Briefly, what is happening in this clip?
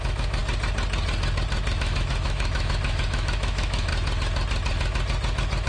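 Old Massey Ferguson backhoe's engine running steadily at an even idle, shortly after a cold start.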